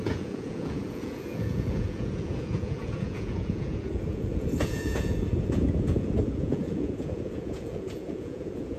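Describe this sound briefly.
Running noise of a passenger train heard from an open coach doorway: a steady rumble with wheels clattering over rail joints.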